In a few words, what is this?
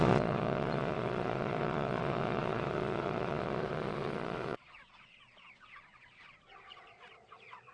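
engine, chickens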